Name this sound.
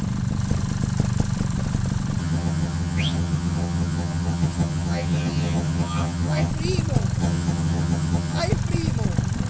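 motorcycle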